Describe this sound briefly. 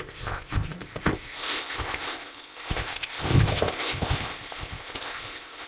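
Plastic grocery bag rustling and crinkling as food is pulled out of it, with knocks as a can, jars and a bottle are set down on a wooden counter.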